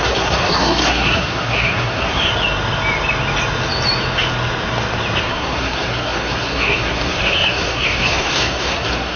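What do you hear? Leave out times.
Small birds chirping in short, scattered calls.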